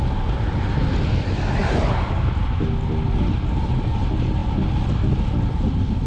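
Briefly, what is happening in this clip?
Wind buffeting the microphone during a road ride, a steady low rumble.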